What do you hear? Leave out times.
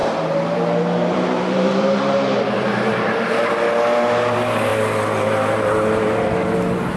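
A run of road cars driven hard on a race track, passing one after another through a corner, engines revving up and down as they brake and accelerate.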